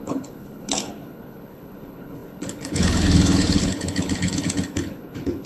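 Sewing machine stitching a seam, starting about two and a half seconds in, running steadily for about two seconds, then slowing to a stop. Before it come a few soft clicks of fabric being handled and lined up under the presser foot.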